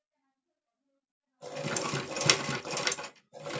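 Household sewing machine stitching gathered fabric: one run of stitching starts about one and a half seconds in and lasts nearly two seconds, then after a brief stop a shorter run near the end.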